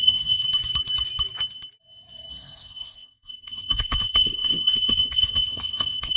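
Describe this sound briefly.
A small puja hand bell rung rapidly and continuously during the worship rite.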